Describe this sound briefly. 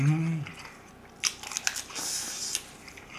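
Close-miked eating sounds: a person chewing and slurping spoonfuls of stew and rice, with sharp clicks of a spoon against a small bowl throughout.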